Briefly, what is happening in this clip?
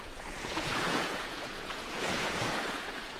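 Small lake waves washing and lapping against the shore and a plastic kayak hull, with wind on the microphone.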